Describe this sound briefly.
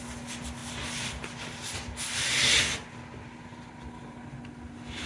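A cat's fur rubbing and brushing against the phone's microphone as it pushes its head against it, in several rustling bursts.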